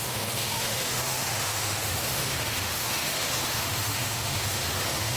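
Engines of several full-size demolition derby pickup trucks running at once, a loud, steady low drone under a dense wash of noise.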